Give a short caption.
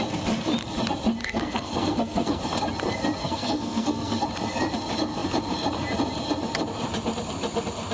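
Steam hissing steadily from a narrow-gauge steam locomotive, heard from its footplate.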